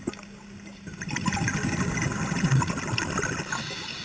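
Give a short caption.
Scuba diver breathing through a regulator, heard through an underwater camera.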